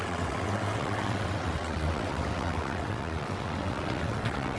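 Outdoor city ambience: a steady low hum under an even wash of background noise, with no single sound standing out.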